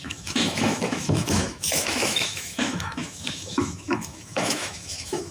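Chalk scratching and tapping on a blackboard while writing, in a run of short, irregular strokes.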